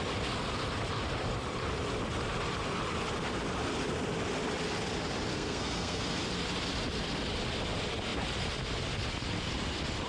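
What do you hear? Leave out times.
Racing go-kart engine running at speed.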